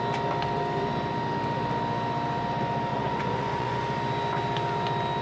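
Fishing boat's engines running, a steady drone with a constant whine on top, and a few faint light ticks.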